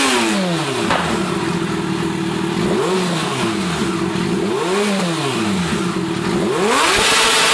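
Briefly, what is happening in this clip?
A 2004 Yamaha FZ6N's 600 cc inline-four idles through its reworked stock underseat muffler and modified catalytic converter. The throttle is blipped repeatedly, each rev rising and falling back to idle.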